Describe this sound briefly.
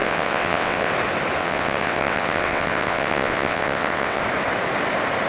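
Steady rushing of a mountain torrent in spate and its waterfalls, white water pouring down a rocky gorge.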